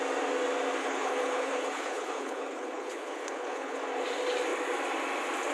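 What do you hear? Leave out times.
JCB backhoe loader's diesel engine running steadily.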